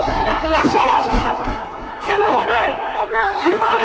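A large crowd of men shouting and cheering together, many voices overlapping, with a short lull about halfway through before the shouting swells again.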